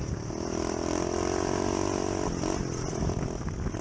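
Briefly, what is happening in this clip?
Small off-road motorcycle's four-stroke single-cylinder engine under way on a dirt trail, its pitch repeatedly rising and falling as the rider works the throttle and gears.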